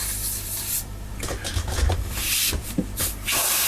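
Can of freeze spray hissing in short, uneven bursts through its straw nozzle as it is coaxed to spray, with a light knock about halfway through. The spray is being used to chill parts of an LCD driver board to track down an intermittent fault, suspected to be a bad capacitor.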